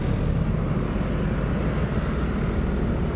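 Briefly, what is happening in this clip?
Scooter engine running in city traffic, picking up from a standstill and rising and falling in pitch as it speeds up and eases off, over steady road noise and the engines of surrounding scooters.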